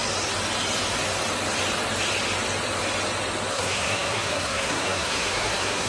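ATC CNC router running with its dust collector: a steady, even rushing noise with no distinct tone or knock.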